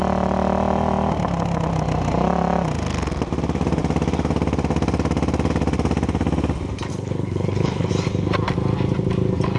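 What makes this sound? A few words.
ATV engine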